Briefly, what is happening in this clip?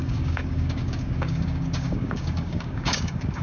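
Road bike being ridden up concrete steps: scattered sharp clicks and knocks as the wheels and cleats strike the steps, over a steady low engine-like hum.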